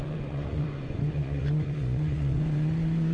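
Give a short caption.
Snowmobile's two-stroke twin engine (stock 2012 Polaris 800 Pro RMK) running hard under throttle, its pitch shifting up and down.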